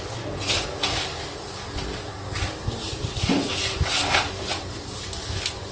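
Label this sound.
breadcrumbs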